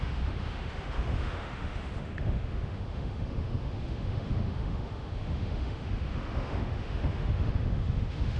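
Wind buffeting the microphone in gusts over the steady wash and hiss of choppy, breaking ocean waves.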